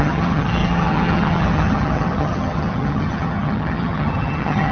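Street traffic noise from a phone recording, with a car's engine rumbling close by, strongest in the first few seconds.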